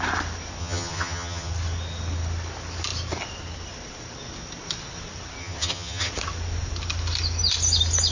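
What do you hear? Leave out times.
Bersa Thunder .22 LR pistol: scattered small metallic clicks as it is handled.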